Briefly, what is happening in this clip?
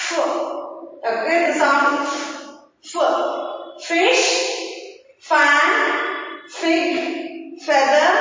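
A woman's voice in short phrases with brief pauses between them; nothing else stands out.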